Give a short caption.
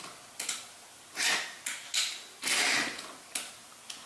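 Hand-tightening a lag bolt into a TV wall-mount bracket after the drill stalled: scattered metal clicks and scrapes.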